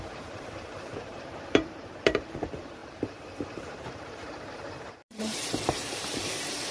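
A few faint clicks over low background noise. Then a pot of curry sizzles and bubbles with a steady hiss, and a wooden spatula knocks and scrapes against the pan as it is stirred.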